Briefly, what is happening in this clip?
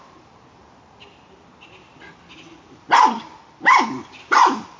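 Miniature schnauzer barking sharply at a chipmunk hiding in a plastic pipe.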